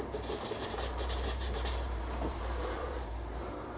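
Marker pen drawing on a hard plastic lid: a quick run of faint scratchy strokes as the tip traces an outline.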